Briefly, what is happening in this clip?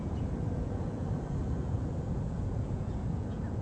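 Steady low outdoor rumble with no clear pattern, with a few faint short high ticks scattered through it.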